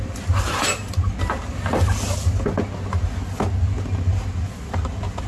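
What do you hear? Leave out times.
A cardboard box being slit open and handled: a blade scraping along the packing tape, and the cardboard and its contents being moved, giving an uneven string of clicks, taps and scrapes over a steady low hum.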